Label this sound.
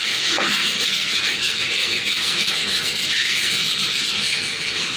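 crayon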